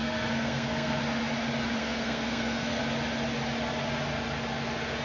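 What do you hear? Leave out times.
A GM LS-family V8 boat engine running at a steady speed while the boat is under way, a constant drone over water and wind noise.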